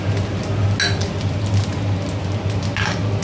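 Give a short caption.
Steel spoon clinking and scraping against a glass bowl as potato masala filling is scooped out.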